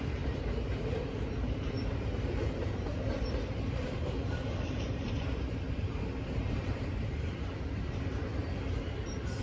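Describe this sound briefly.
Double-stack intermodal freight train rolling past, a steady rumble of steel wheels on the rails, with a few brief high squeals from the wheels.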